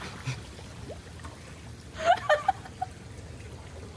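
Swimming pool water trickling and lapping as a man wades in it just after diving in, with a brief louder burst of sound a little after two seconds in.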